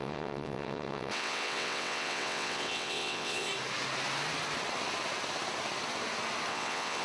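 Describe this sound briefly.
Heavy rain and traffic on a wet city street.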